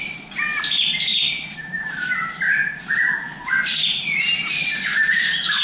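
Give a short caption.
Several forest birds calling and singing at once. Quick runs of high repeated notes overlap with lower slurred whistles, and a Dark-necked Tailorbird's call is among them.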